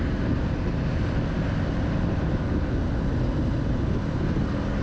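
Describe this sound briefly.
Car driving on the road: a steady low rumble of engine and tyre noise, with a few brief swells of higher noise.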